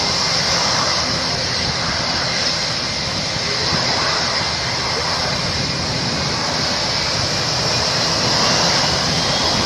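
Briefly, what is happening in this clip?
JetBlue Airbus A321 jet engines running at low power, heard from behind the aircraft as a steady rumble and hiss.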